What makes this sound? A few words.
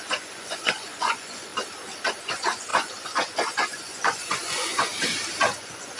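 clicks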